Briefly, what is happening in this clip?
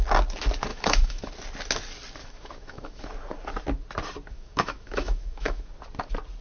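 Plastic shrink-wrap crinkling and tearing as sealed trading-card boxes are unwrapped and handled, in irregular bursts with short knocks between them.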